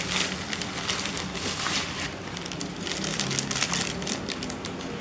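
Thin clear plastic zip bag crinkling and rustling in small hands as it is emptied of kinetic sand, with many irregular crackles.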